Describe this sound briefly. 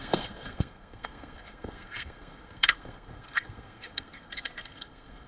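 A nylon backpack being handled at close range: fabric rustling and straps and buckles clicking now and then, with one sharp click late on.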